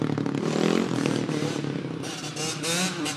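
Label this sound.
dirt bike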